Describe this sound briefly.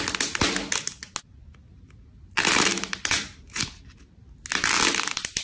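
Hands squeezing and pressing slime and a squishy toy, making bursts of crackling and squishing.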